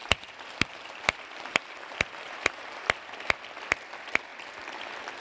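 Audience applause, with one person clapping close to the microphone about twice a second. The close claps stop about four seconds in, and the applause then fades.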